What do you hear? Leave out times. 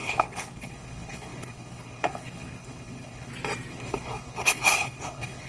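Chef's knife and sliced vegetables knocking and tapping on a wooden cutting board, an irregular scatter of short sharp clicks and knocks over a low steady hum.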